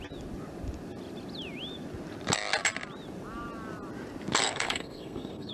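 Birds calling outdoors: repeated whistled notes that swoop down and back up, with two louder, harsh bursts of a few quick strokes each about two and a half and four and a half seconds in.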